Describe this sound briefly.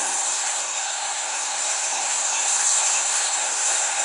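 Steam locomotive hissing steam steadily.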